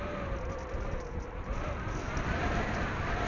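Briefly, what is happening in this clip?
Electric model airplane's motor and propeller whining in flight.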